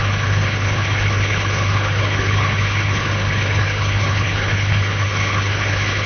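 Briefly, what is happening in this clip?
Steady low hum with an even hiss over it and no distinct events: room tone.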